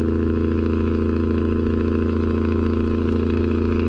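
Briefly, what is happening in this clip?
Caterpillar 3406E diesel engine of a Peterbilt 379, tuned to about 1000 hp, running steadily at highway cruise with a deep, even drone that neither rises nor falls.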